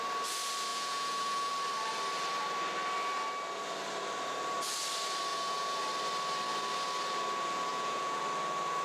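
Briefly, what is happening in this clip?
Older, pre-VVVF Keihan Railway electric train.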